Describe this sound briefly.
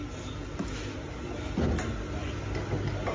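Sharp knocks and clatter as a stack of card sheets is pushed and squared against the steel table and back fence of a paper guillotine.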